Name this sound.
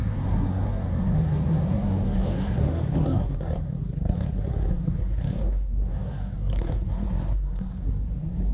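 dirt bike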